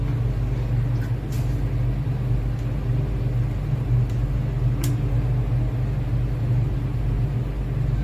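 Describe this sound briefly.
Aquarium air pump humming steadily as it drives the tank's filter, with a few light clicks and taps on top.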